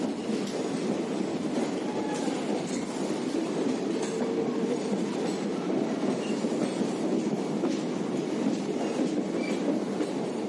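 Passenger train running at speed through a rock tunnel, heard from an open coach door: steady loud running noise with the clatter of wheels on rail joints.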